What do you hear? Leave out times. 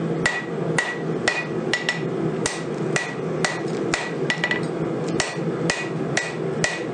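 Hand hammer forging a red-hot steel knife blade on a Vevor 132-pound anvil.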